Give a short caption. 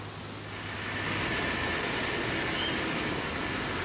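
Steady rush of floodwater and rain, with vehicle engines running as a motorbike and a truck drive through the water on the flooded road.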